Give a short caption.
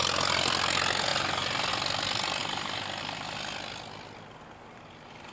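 Ford Model T four-cylinder flathead engines running as vintage Model T speedsters drive past one after another: three pass-bys, each rising and fading away.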